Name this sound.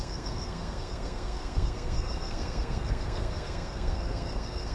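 insect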